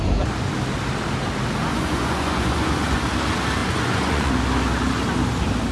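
Street traffic: a car driving slowly by, its low engine hum over a steady outdoor hiss.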